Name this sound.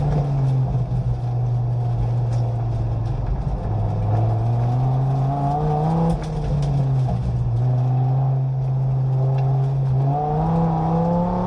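car engine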